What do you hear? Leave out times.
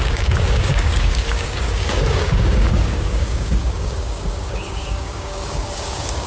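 Thunderstorm: steady rain with thunder. The rain builds.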